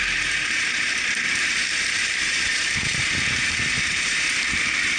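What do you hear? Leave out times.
Mitsubishi Outlander SUV creeping off-road across a slope of dry leaf litter, its engine running and tyres crackling over leaves and twigs, with a few sharp snaps. The noise grows steadily louder as it comes close.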